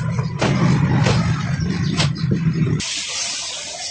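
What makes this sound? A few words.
cordless drill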